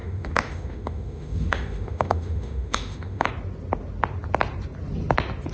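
Bubbles of a silicone pop-it fidget toy being pressed by a capuchin monkey's fingers: a run of sharp, irregular pops, about two or three a second.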